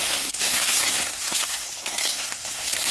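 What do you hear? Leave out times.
Dry leaves and plant stalks rustling and crackling in quick, irregular strokes as vegetation is handled by hand.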